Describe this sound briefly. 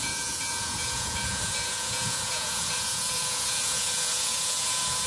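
Nickel Plate Road 765, a 2-8-4 Berkshire steam locomotive, hissing loudly and steadily as steam vents around its cylinders while it creeps forward, with a faint steady high tone under the hiss.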